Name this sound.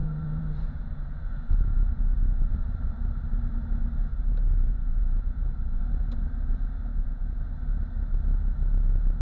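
car engine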